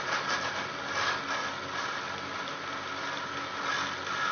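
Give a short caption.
Wood lathe running steadily while a hand-held gouge cuts the spinning wood blank. The cutting comes in three longer stretches of scraping and chatter, and between them only the lathe's steady running is heard.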